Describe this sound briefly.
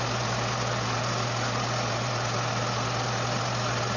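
A steady low hum over faint background hiss, unchanging throughout, with no other distinct sound.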